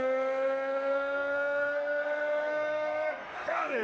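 A boxing ring announcer drawing out the winner's name in one long held call that rises slowly in pitch and ends a little past three seconds in with a falling slide.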